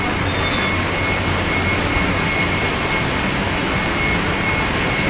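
Steady ambient din of a crowded market street: a constant low hum and hiss with a faint, steady high-pitched whine mixed in.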